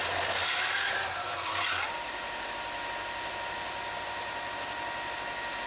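An electric sanding machine runs steadily while metal flanges are pressed onto its abrasive surface to flatten them for a better gasket seal. A loud grinding rasp lasts about two and a half seconds and stops abruptly, and the motor keeps running freely after that.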